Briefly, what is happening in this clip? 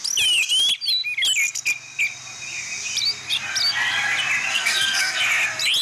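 Orange-headed thrushes singing: a loud, dense stream of rapid, varied whistled phrases, sweeps and twitters, with several birds' songs overlapping and only brief breaks.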